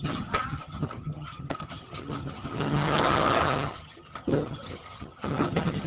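Knocks and clatter of plastic basins and fish being handled. About two and a half seconds in, a rushing noise lasts about a second and is the loudest sound.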